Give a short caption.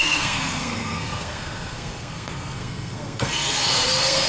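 SANYO canister vacuum cleaner's motor running.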